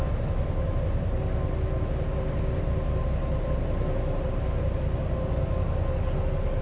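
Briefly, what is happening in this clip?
Large party fishing boat's engines running steadily while under way: a low rumble with a steady hum over it.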